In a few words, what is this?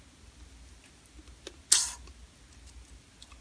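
spoon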